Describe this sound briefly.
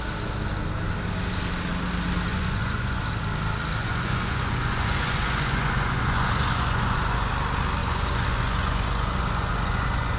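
Steady low engine rumble of distant vehicles.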